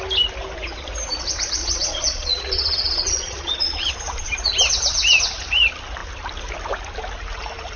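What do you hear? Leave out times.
Forest ambience: birds calling in runs of four or five short whistled notes, several times, with high buzzing trills. A faint trickle of creek water runs beneath.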